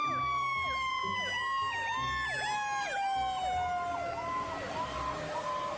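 Fire truck sirens: one long wail slowly sliding down in pitch, over a yelping siren that repeats about twice a second. It cuts off abruptly near the end.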